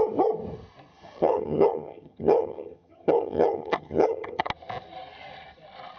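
A dog barking repeatedly, about six barks roughly a second apart, followed by a few sharp clicks near the end.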